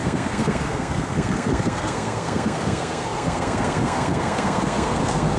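Wind buffeting the microphone over a steady wash of street traffic.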